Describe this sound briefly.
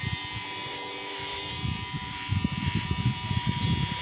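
Cordless electric hair clipper running with a steady buzz as it cuts hair.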